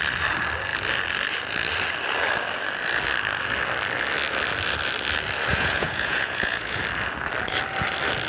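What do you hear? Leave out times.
Metal trolley and carabiners sliding and rattling along a steel safety cable overhead, a continuous rough whirring that swells and fades, with scattered sharp metal clicks and a few short squeaks.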